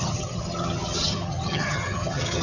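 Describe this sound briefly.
Wooden spatula stirring thick, wet beef keema masala in an aluminium pressure cooker to mix in the added salt, a soft wet scraping over a steady low hum.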